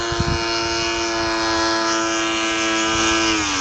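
Motor of a radio-controlled model P-51 Mustang running steadily on partial power during a powered landing approach, its pitch dropping slightly near the end as the throttle comes back for touchdown.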